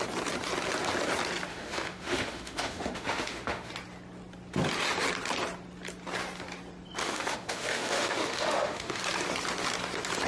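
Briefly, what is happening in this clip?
Crumpled newspaper packing rustling and crackling as it is pulled by hand out of a cardboard box.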